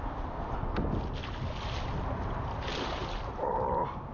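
Water splashing against the side of a kayak as a hooked pike thrashes at the surface by the landing net, in a few short splashes, over a low rumble of wind on the microphone.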